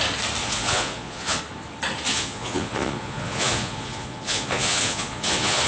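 Laptop packaging being handled: white foam end caps are scraped and pulled off, and the plastic-wrapped laptop sleeve rustles, in a series of short irregular scrapes and rustles. The crinkling is brightest about four and a half and five and a half seconds in.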